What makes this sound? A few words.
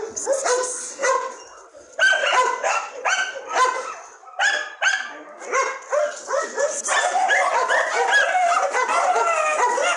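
dog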